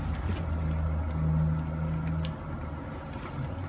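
Low steady hum of an electric cooktop heating a skillet. The hum fades about two and a half seconds in, with a few faint clicks.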